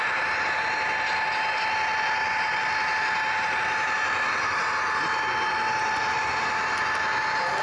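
HO-scale model train running along the track, heard from a camera riding on it: a steady rolling rattle of wheels on rail with a constant high whine.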